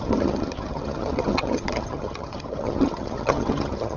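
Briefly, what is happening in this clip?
Bajaj Pulsar NS200 single-cylinder motorcycle running as it is ridden over a rough, stony dirt track, with many short knocks and rattles from the bumps over a steady low rumble.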